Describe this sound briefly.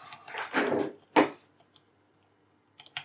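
Custom TADA68 mechanical keyboard with lubed vintage Cherry MX Black switches on a stainless steel plate, in an aluminium case, with Signature Plastics keycaps. A few separate clacks and scrapes as a keycap is pushed onto its switch.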